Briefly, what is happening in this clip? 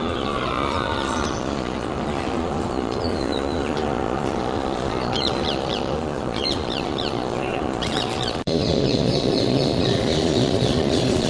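Outdoor parkland ambience with bird calls.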